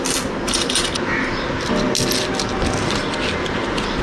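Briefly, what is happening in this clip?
Metal coins clinking against each other and a glass table top as a hand sorts and drops them: a string of sharp, short chinks, about eight in all.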